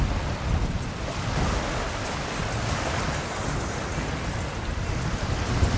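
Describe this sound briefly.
Wind buffeting the microphone over small waves washing onto the shore, a steady rushing noise with no tones.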